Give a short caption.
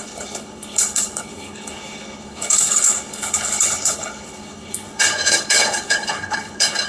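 Vegetable chunks being set into a ceramic roasting pan around a wire roasting rack, with clatters and clinks of the metal rack and a stainless steel bowl. The clinks come in several bunches.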